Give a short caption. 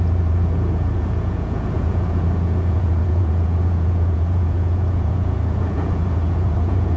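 Semboku Rapid Railway commuter train running at steady speed, heard from inside the passenger car: a steady low drone of the running gear and wheels on the rails.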